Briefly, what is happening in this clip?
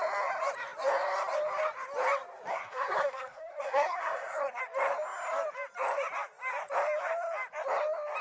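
A pack of sled dogs barking and yelping all at once, many voices overlapping into a constant din.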